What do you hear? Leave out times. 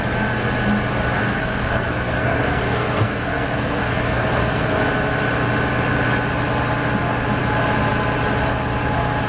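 Diesel engine of a motor grader running steadily.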